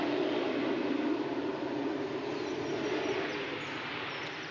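A passing vehicle: a rushing noise with no clear engine note that is loudest at first and fades away over the last couple of seconds.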